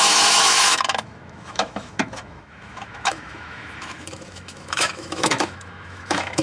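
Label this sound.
power tool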